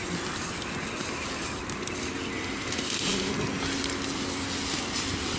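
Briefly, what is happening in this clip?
Insects buzzing around in low steady hums that come and go.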